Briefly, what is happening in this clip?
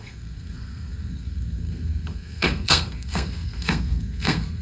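Kitchen knife chopping potato and radish into thin shreds on a cutting board.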